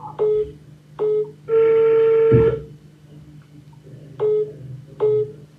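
Telephone call-progress tones from a mobile phone on speaker as an outgoing call is being put through: two short beeps, a longer beep of about a second, then two more short beeps, all at the same low pitch.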